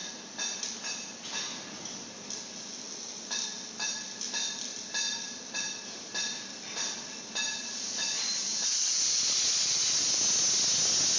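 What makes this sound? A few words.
plasma cutter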